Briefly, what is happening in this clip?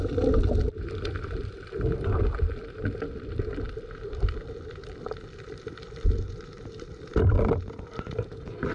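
Underwater sound picked up by a diving camera during a night spearfishing dive.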